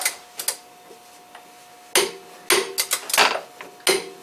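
An old torque wrench used as a ratchet on a 32 mm socket, clicking in short bursts of a few clicks with quiet gaps between. It is turning the BMW S54 engine over by hand at the crankshaft to rotate the camshafts.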